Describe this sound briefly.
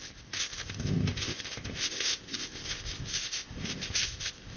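Irregular rustling and scraping from hands working inside the travel trailer's underbelly, with rubbing on the underbelly covering in short uneven bursts.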